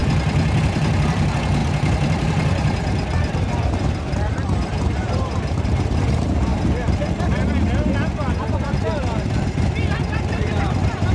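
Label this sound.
motorcycle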